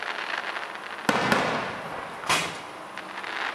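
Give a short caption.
Aerial firework shells bursting: about a dozen sharp bangs at uneven intervals, some coming in quick pairs, each trailing off in an echoing tail.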